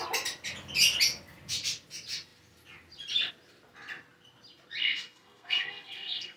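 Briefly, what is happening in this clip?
A flock of lovebirds chirping in sharp, high-pitched calls that come in clusters with short pauses between them.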